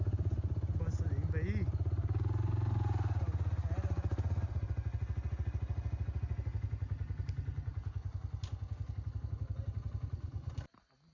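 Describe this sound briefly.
Motorcycle engine running steadily at low speed while the bike rides slowly over a rough dirt track.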